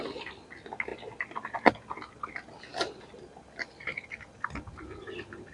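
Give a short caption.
A pig chewing and biting through prickly pear cactus pads: irregular moist crunches and crackles.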